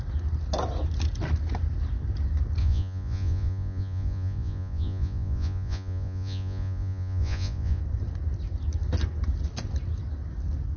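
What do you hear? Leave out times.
Wood fire crackling with sharp pops and snaps over a steady low rumble, with a few louder knocks and rustles as dry sticks and branches are laid on it.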